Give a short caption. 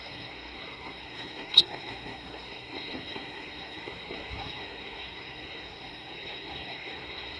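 Outdoor bush ambience: a steady hiss with scattered faint short bird chirps, broken by four sharp clicks spread through it.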